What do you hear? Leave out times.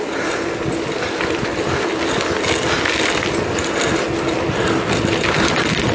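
Bicycle being ridden on a tarmac lane: a steady tyre and drivetrain hum, with scattered rattles and clicks from the bike over the road surface.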